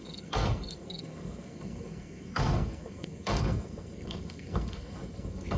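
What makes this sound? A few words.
impacts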